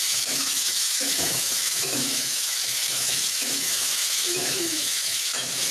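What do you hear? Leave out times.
Chicken pieces sizzling steadily in hot oil in a stainless steel pot. A steel spoon scrapes and clinks against the pot at irregular intervals as the meat is stirred.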